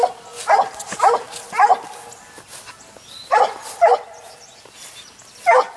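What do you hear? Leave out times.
Six-month-old black and tan coonhound barking treed at the foot of a tree.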